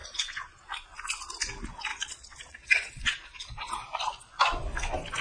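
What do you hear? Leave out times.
Two people chewing and biting close to the microphone as they eat boiled eggs and rice by hand, with many short wet mouth clicks and smacks.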